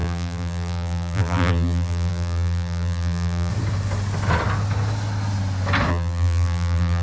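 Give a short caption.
Tractor engine running steadily under way.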